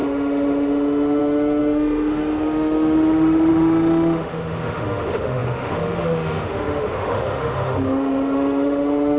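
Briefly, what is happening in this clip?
Ferrari V8 race car engine heard from inside the car at racing speed. The revs climb steadily under acceleration, fall sharply several times as the driver lifts off and changes gear.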